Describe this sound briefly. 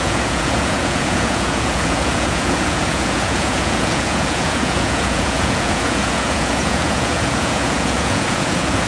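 Small river rapids: shallow water rushing over a low rocky ledge and around stones in a steady, unbroken rush.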